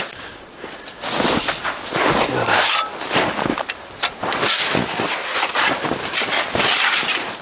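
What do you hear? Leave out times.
Compact snow shovel digging and scraping through deep snow in irregular strokes, each a short crunch of the blade into the snow.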